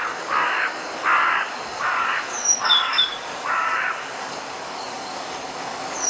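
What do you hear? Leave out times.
Birds calling outdoors.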